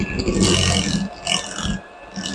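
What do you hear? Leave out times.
Electric hand mixer running with a steady whine, its beaters churning and breaking up chunks of cooked sweet potato in a glass bowl.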